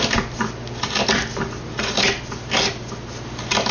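Hand-held traditional carving tool cutting into a wooden board, about six short scraping cuts at uneven spacing as shavings are pared off.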